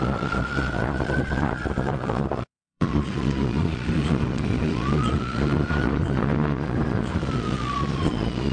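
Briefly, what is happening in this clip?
Police siren wailing.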